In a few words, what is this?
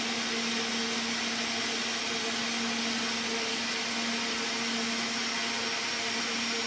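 blender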